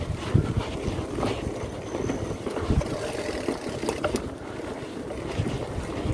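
Mountain bike riding over a bumpy dirt singletrack: a steady low rumble of tyres and wind on the microphone, with scattered clicks and knocks as the bike rattles over bumps.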